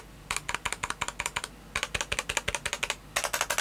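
Stabilized keys on a stock, untuned Sikakeyb SK1 Castle 60% aluminium keyboard with an FR4 plate, pressed rapidly in three quick runs of clacks with short pauses between; the last run is the loudest. The owner says the board could use tuning.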